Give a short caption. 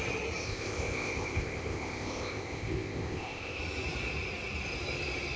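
JR East E235 series electric commuter train running past at low speed with a low rumble of wheels on rails. Over it, a steady whine slowly falls in pitch as the train slows.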